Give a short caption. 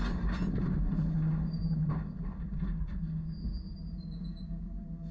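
Train wheels rolling on the rails directly overhead.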